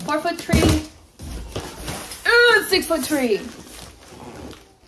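A loud thump about half a second in as a large cardboard box is handled, with a few wordless high-pitched voice sounds rising and falling around it.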